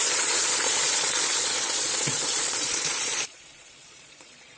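Pork liver frying in hot oil in a cast-iron kazan: a loud, even sizzle, with a single knock about two seconds in. The sizzle cuts off abruptly about three and a half seconds in, leaving only faint background sound.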